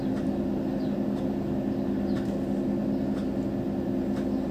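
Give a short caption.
Steady low hum with a faint hiss under it, the background tone of a recording made between narrated lines, with a few faint ticks scattered through.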